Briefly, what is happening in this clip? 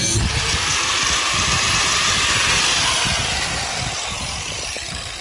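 Angle grinder cutting a notch into steel bar.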